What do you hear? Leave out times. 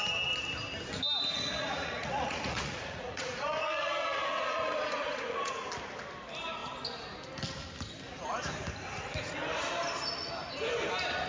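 Volleyball being played in a large gym hall: players shout and call to each other, with sharp knocks of the ball being struck and bouncing on the hardwood floor, and short sneaker squeaks, all echoing in the hall.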